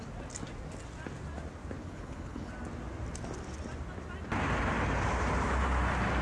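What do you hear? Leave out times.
Street and traffic noise with a low rumble.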